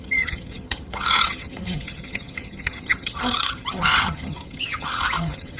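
Black-headed and white-bellied caiques making several short squawks and a few brief chirps while nibbling a chew toy, with sharp clicks scattered among the calls.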